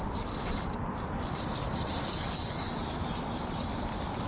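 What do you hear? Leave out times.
Wind rumbling on a head-mounted action camera's microphone.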